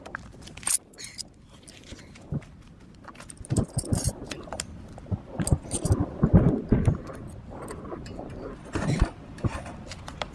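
Irregular clinks, knocks and rustling of tools and gear being handled, a scatter of short sharp sounds.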